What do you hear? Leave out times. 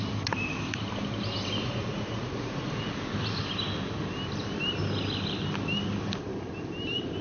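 Outdoor natural ambience.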